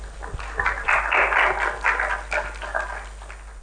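Scattered clapping from a small audience, starting about half a second in, strongest around the one- to two-second mark, then thinning out.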